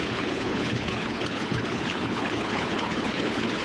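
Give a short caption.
OO gauge model goods train running, its wagon wheels making a steady, rapid clickety-clack on the track.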